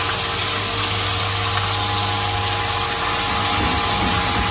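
Ground onion-garlic masala, chillies and tomatoes frying in hot oil in an aluminium wok, a steady sizzle.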